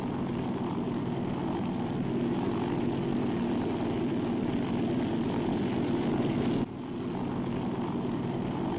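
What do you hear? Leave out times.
Small helicopter's engine and rotor running steadily close by.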